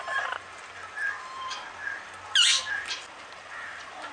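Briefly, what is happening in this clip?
Parrots calling: a steady run of short chirps and squeaks.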